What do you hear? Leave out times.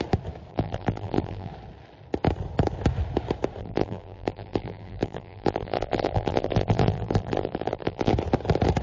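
Fireworks finale: a loud, dense barrage of aerial shells bursting in quick, overlapping bangs.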